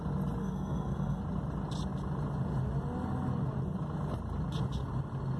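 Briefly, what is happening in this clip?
Intercity coach's diesel engine idling, a steady low drone.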